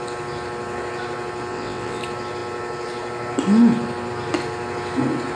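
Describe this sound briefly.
Steady electrical hum.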